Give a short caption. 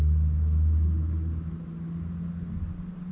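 A motor vehicle passing close by, heard as a low rumble from inside a parked car.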